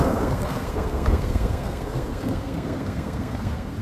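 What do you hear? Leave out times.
Steady rain falling, with low rolls of thunder that swell and fade.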